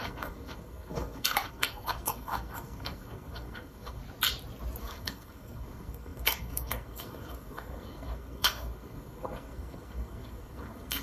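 A person chewing jerk chicken: faint, irregular clicks of the mouth and lips, a few louder ones spaced a couple of seconds apart.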